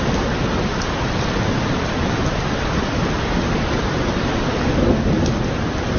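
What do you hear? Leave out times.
Heavy rain falling steadily.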